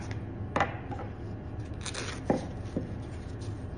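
Hands handling flower stems on a wooden workbench: quiet rustling with a few light clicks and taps, and a brief scratchy rustle about two seconds in.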